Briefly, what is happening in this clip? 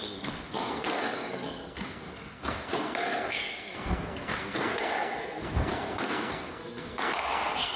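Squash rally on a wooden court: the ball struck hard again and again by rackets and smacking the walls, with a few deep thuds, and short high squeaks of court shoes on the floor in between.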